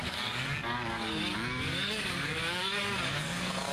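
Mini quad (youth ATV) engines revving, the pitch rising and falling over and over as the riders throttle up and back off.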